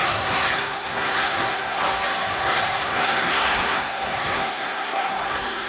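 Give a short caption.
Canister vacuum cleaner running, a steady whine over rushing suction as its floor head is pushed across a tile floor. The rush swells briefly several times as the nozzle moves.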